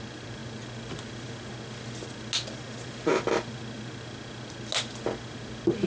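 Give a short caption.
A few scattered light clicks and taps of a brush and painting supplies being handled on a work table, over a steady low hum.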